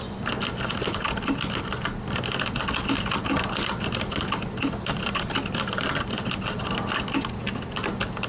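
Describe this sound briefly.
Continuous touch-typing at about 55 words a minute on a 1996 Compaq G80-11802LPAEU keyboard with well broken-in Cherry MX Brown switches and thin PBT keycaps: a rapid, unbroken stream of keystroke clacks.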